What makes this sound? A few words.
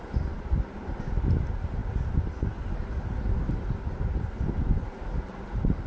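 handling noise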